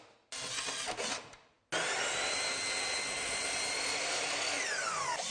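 Ridgid impact driver briefly driving a screw into a pressure-treated deck board, then a Bosch 12-inch mitre saw running and cutting through a deck board with a steady whine. Near the end the blade's whine falls as the saw spins down.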